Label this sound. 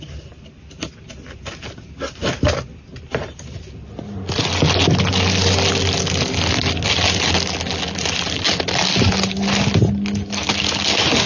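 plastic bag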